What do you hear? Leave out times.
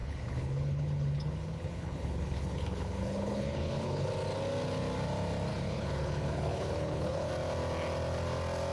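A 1976 Ford F-350 Super Camper Special pickup's V8 revving under load as it drags a weight-transfer pulling sled over dirt.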